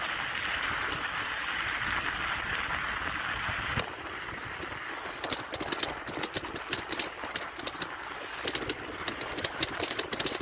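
Bicycle tyres rolling over snow: a steady hiss on the packed street, then, from about three and a half seconds in, crunching over a rough snowy path with many sharp clicks and crackles.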